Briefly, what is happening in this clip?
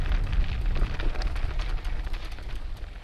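Wind buffeting the camera's microphone while riding a dirt trail: a steady heavy rumble.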